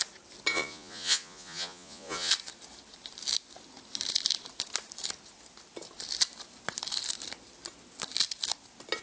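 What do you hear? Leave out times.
A whole lemon being peeled by hand close to the microphone: the rind tears and snaps away from the fruit in many short, sharp crackles.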